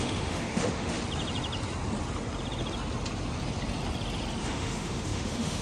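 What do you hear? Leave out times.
Bicycles rolling, with short spells of rapid freewheel ticking as riders coast, over a steady hiss of tyre and wind noise and an occasional click.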